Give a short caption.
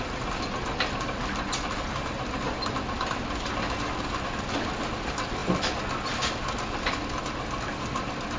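Brunswick pinsetter, a converted Model A, running through a machine cycle.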